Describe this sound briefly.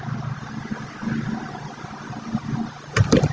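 Computer keyboard keys and mouse buttons clicking at an irregular pace, singly and in short runs.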